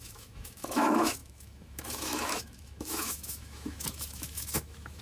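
Aluminium foil crinkling and scraping as a comb is drawn through bleach-soaked hair extensions lying on it, in a few short strokes, with small clicks and taps in between.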